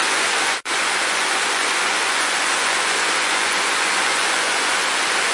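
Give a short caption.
Steady rain falling and running off a roof edge, a dense even hiss of water.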